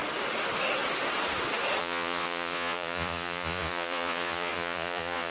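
Steady rushing noise with a few faint ticks scattered through it.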